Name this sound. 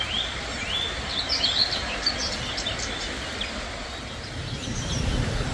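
birds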